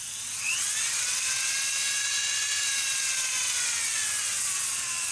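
Dremel 395 rotary tool running with a high motor whine. Its speed climbs about a second in, then slowly eases down. The motor is driving the shaft again through a newly fitted coupler.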